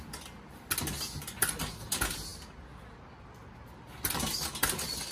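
Scuffling and clothing rustle of people grappling, in three bursts with a few sharp knocks mixed in.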